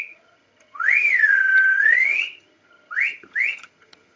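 A person whistling a call phrase: a short up-and-down whistle, then a long one that rises, dips, holds and rises again, then two quick rising whistles near the end.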